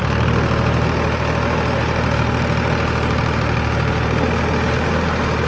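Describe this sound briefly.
Sonalika tractor's diesel engine running steadily under load as the cage-wheeled tractor churns through a flooded, muddy paddy field.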